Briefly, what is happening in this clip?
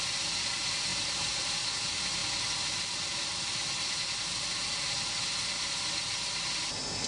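Factory machinery running: a steady mechanical noise with high whining tones.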